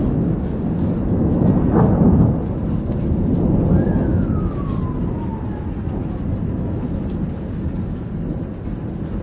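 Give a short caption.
Thunder rumbling.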